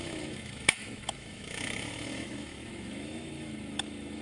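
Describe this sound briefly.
Can-Am XMR 1000R ATV's V-twin engine running at trail speed, heard from the rider's seat, its pitch rising and falling with the throttle.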